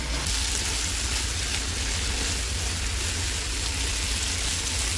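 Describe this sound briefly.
Shrimp and garlic spaghetti sizzling in a frying pan as it is tossed with chopsticks.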